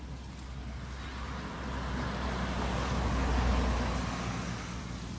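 A motor vehicle passing by, its engine and tyre noise swelling to a peak a little past the middle and then fading away.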